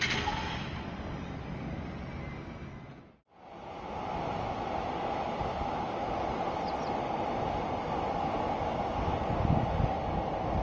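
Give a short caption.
Train running on the Odakyu line.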